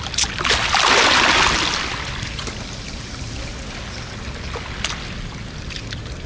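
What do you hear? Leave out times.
Shallow river water lapping and sloshing against a rock shore, over a steady low rumble of wind on the microphone.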